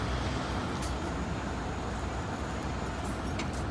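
Isuzu Erga city bus's diesel engine running with a steady low rumble as the bus pulls slowly away from its stop.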